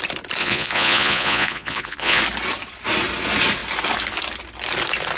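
Clear plastic bags of die-cast toy cars crinkling and rustling as they are handled, in irregular bursts.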